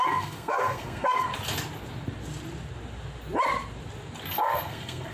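Dog barking: five single barks, three about half a second apart at the start, then two more about a second apart after a short pause.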